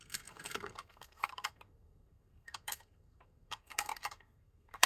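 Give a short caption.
Clear plastic packaging bag crinkling, rustling and tearing as it is handled, with scattered sharp clicks of small plastic parts.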